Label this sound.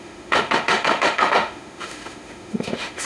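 card tapping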